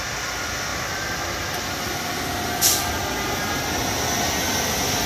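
FS class E.402A electric locomotive and its Nightjet coaches rolling slowly past: a steady low rumble that grows slightly louder, with a short sharp click about two and a half seconds in.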